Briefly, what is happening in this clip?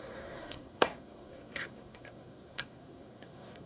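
A utility knife working at the side of a plastic pop bottle.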